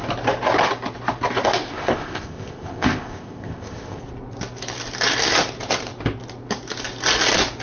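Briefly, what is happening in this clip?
Panini Contenders Football hobby box and foil card packs being handled and opened by hand: irregular crinkling and tearing of pack wrappers mixed with sharp clicks and taps of cardboard.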